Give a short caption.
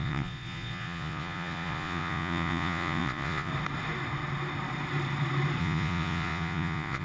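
Wind rushing over a pole-mounted GoPro's microphone in fast flight under a small speed wing, a loud steady rush that swells and eases.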